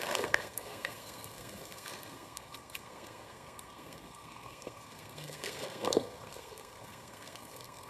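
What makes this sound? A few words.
food mixing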